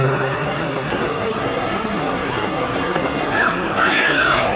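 Wind buffeting the microphone, a steady rushing noise. A low hum fades out in the first second, and a few short, arching high-pitched calls come near the end.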